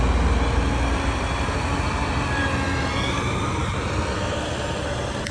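Claas Lexion combine harvester's diesel engine running as the machine drives away along the road, the engine sound slowly fading.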